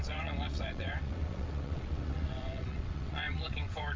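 A voice talking in short phrases, in the first second and again near the end, over the steady low rumble of road noise inside the cabin of a Waymo Jaguar I-Pace, an electric car.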